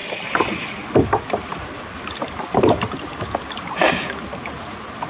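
A handful of separate knocks and clunks of fishing gear being handled on a plastic sit-on-top kayak, over faint water and wind.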